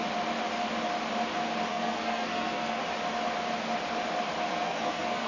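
Steady mechanical hum with a constant mid-pitched whine, like ventilation fans or running machinery.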